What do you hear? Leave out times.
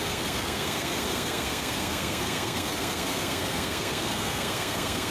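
Silence.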